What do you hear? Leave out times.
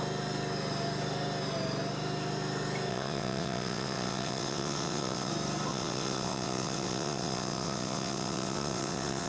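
Small engine of a ride-on shed mover running steadily under load while the machine carries a chicken coop on its hydraulic lift.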